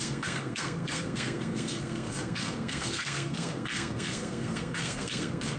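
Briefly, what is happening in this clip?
A tarot deck being shuffled overhand.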